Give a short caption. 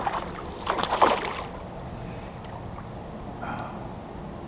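Water splashing in three short bursts as a hooked bass thrashes at the surface close to a kayak.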